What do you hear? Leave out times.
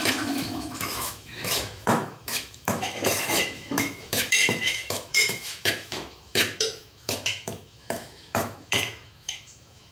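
A steel spoon stirring dry flour in a metal kadai, clinking and scraping against the pan in quick, irregular strokes.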